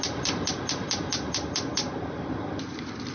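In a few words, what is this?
lettuce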